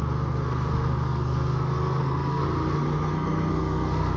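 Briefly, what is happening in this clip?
Motorcycle engine running while riding, its pitch rising and falling as the throttle opens and closes.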